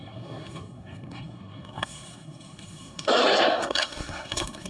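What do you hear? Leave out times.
Sporadic sharp laser tag blaster shots and brief indistinct voices over a steady low outdoor background.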